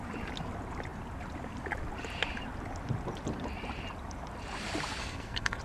Kissamos, Crete, breathing sea
effect of breathing sea. small microphones placed among the stones